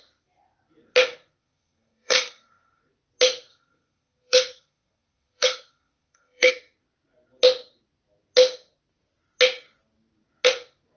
Sound effects > Objects / House appliances
TOONImpt-Samsung Galaxy Smartphone, CU Wood Bonks, Humorous Nicholas Judy TDC
Humorous wood bonks.